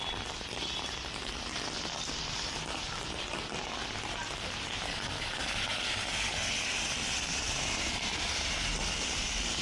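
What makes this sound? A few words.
rain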